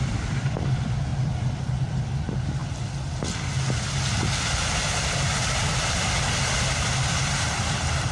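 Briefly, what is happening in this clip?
Car interior while driving in rain: a steady low engine and road hum under a hiss of tyres on the wet road and rain on the car.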